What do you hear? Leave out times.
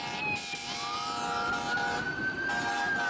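Fire engine siren wailing, its pitch rising and falling over and over as the truck passes.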